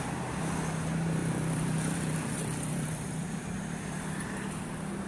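Road traffic passing close by: motorcycles and cars going past, with a steady low engine hum that sets in about half a second in.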